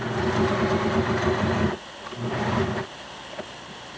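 Electric sewing machine running faintly in two short bursts, the first about a second and a half long and the second under a second, stitching a seam through layered fabric.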